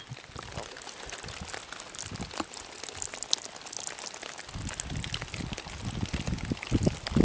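Water dripping and trickling off moss-covered rock and a tree trunk, with many separate drops. About halfway through, a low rumble comes in under the drips.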